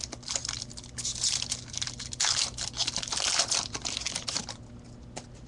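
A foil trading-card pack torn open and crinkled by hand. The rustling comes in dense bursts, is loudest two to four seconds in, and dies down to a few light ticks after about five seconds.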